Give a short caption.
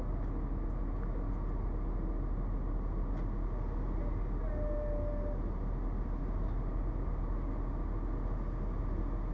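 Cummins ISC inline-six diesel of a Blue Bird CS transit bus idling steadily while the bus stands at a stop, heard from inside the passenger cabin.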